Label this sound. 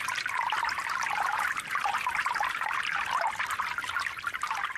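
water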